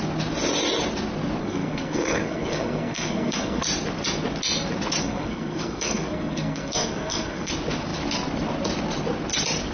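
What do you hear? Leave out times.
Close-miked eating of chicken curry and rice by hand.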